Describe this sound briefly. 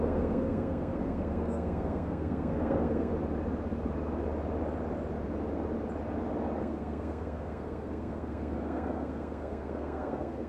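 A steady engine drone.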